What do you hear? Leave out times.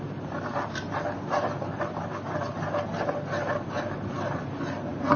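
A steel ladle scraping and stirring thick gram-flour batter round the bottom of a non-stick pan, as a continuous run of rough, uneven rubbing strokes. The batter is being cooked down and stirred without pause so it does not lump or stick.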